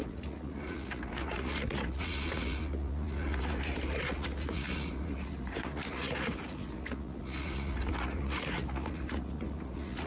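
Plastic binder sleeve pages full of photocards being turned and handled: faint rustling of the plastic with scattered light clicks and taps.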